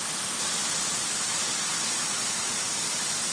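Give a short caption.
Steam locomotive letting off steam in a loud, steady hiss with no exhaust beats: Bulleid Merchant Navy class Pacific 35018 'British India Line' standing with steam up.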